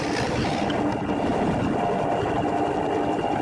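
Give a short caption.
Drill press motor running steadily, with about four louder surges as the twist bit bores through plywood.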